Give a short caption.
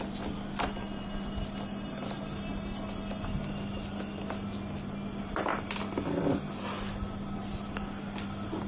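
Scattered small clicks, taps and brief rattles of a precision screwdriver and the plastic body of a Shimano Stradic CI4+ spinning reel being handled while its rear cover screws are taken out, over a steady low hum.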